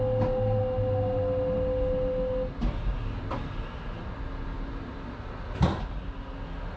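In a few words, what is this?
train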